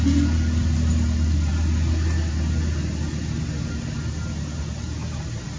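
Steady low hum of an idling motor vehicle engine, easing off about halfway through.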